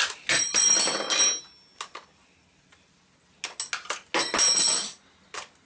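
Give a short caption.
Metal cutlery clattering and ringing as a Moluccan cockatoo pulls spoons and forks from a dishwasher's silverware basket and throws them onto a hard floor.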